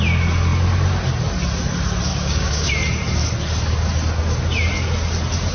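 A bird calling three times, each call a short whistle that slides down in pitch and then holds briefly, over a steady low rumble.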